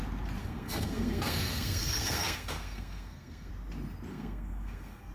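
Electric tram running along its rails, a steady low rumble with several knocks and clatters between about a half and two and a half seconds in and a brief high squeal from the wheels about one and a half seconds in.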